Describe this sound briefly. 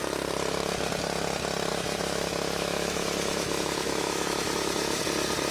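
Tecumseh 4.5 HP single-cylinder four-stroke small engine running steadily, fed through a GEET fuel processor on a mix given as about 75% water and 25% gasoline.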